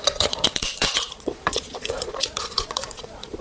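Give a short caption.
Cooked hermit crab shell being cracked and picked apart by hand, with sharp snaps and clicks of the shell and chewing of the crab meat.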